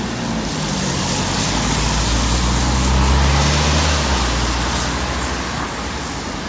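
A car passing on the road alongside, its engine hum and tyre noise swelling to loudest around the middle and then fading, over steady traffic noise.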